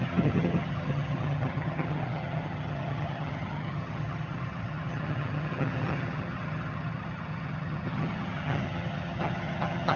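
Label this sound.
truck engine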